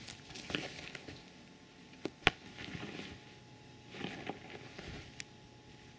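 Soft rustling and shuffling of a crocheted blanket being moved as a hand lifts it and a cat burrows under it, in short irregular spells. A sharp click about two and a half seconds in is the loudest sound, with a few fainter clicks around it.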